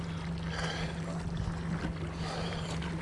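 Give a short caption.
Mercury outboard motor running at trolling speed with a steady hum, over water noise from the moving boat.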